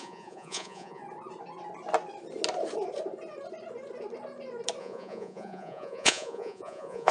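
Wooden parts being handled and knocked against a wooden work surface, with a few sharp clicks. About six seconds in a handheld nail gun fires once into the alder body, the loudest snap.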